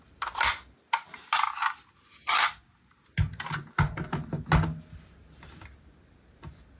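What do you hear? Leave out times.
Handling noise of a 1/24 diecast Fiat Doblo Malibu model: a few sharp clicks from its opening doors and tailgate.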